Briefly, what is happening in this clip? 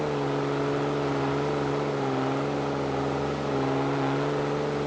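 Diesel engine of a John Deere 1710 forwarder running steadily at low revs, its pitch wavering slightly as it works.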